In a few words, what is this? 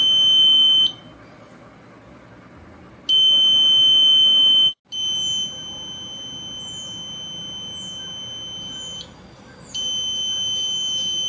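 buzzer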